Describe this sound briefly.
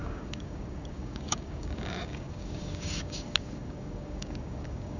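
A bird calling outdoors.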